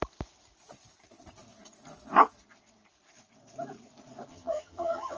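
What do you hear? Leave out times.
Four-week-old Rottweiler puppies whimpering and yipping in short, pitched cries as they play-fight.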